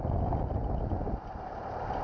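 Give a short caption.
Nissan GU Patrol's TD42 six-cylinder diesel engine driving on soft beach sand.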